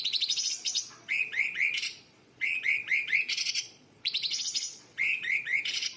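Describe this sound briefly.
Caged blue-winged leafbird (cucak cungkok) singing.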